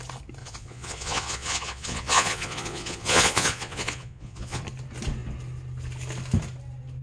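A plastic baseball-card pack wrapper being crinkled and torn open by hand, with the loudest crackling about one to three and a half seconds in.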